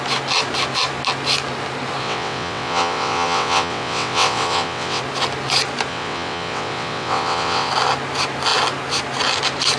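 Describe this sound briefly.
Hobby knife cutting a servo slot into a foam tail boom: many short strokes in irregular runs.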